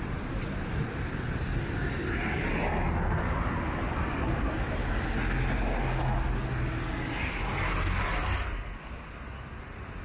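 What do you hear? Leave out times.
Busy street traffic: cars, minivans and motorbikes passing close by one after another over a steady low engine rumble, with tyre hiss on the wet road.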